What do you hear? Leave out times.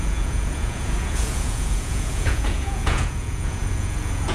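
Ikarus 435 articulated diesel bus heard from inside while running: a steady low engine and road rumble.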